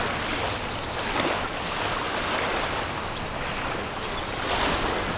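Outdoor ambience of a steady wind-like rush, with small songbirds calling high above it: several rapid ticking trills and short whistled slurs scattered throughout.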